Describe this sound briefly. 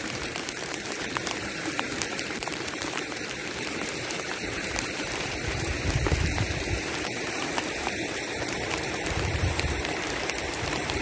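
Steady hiss of water peppered with fine ticks.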